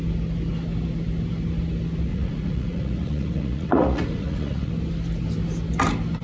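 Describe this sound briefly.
A small shaker and a glass bowl of food handled on a table over a steady low hum.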